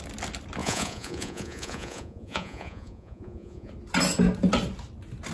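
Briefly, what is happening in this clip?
A spatula scraping thick spice marinade out of a plastic mixing bowl into a zip-top plastic bag, with the bag crinkling.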